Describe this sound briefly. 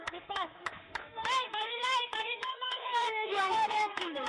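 Hands clapping many times in quick succession, with several voices singing and calling over the claps.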